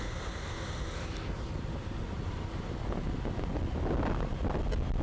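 Belt-driven blower of a Carrier rooftop unit running on a temporary, slightly loose belt that has a little flop in it, under a low wind rumble on the microphone. A rustling noise rises about three and a half to four and a half seconds in.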